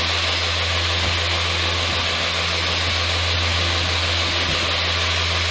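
Steady low hum under a constant hiss, like a running fan or machine in the background, with a few faint low bumps.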